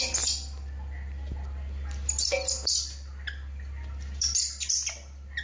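Baby monkey crying loudly in shrill, very high-pitched screams, distressed at being bathed. The cries come in three bouts a couple of seconds apart, with short rising squeaks near the end.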